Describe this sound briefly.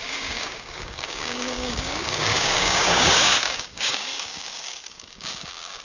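A 3D-printed Alpha 6 RC snowmobile driven in bursts through snow.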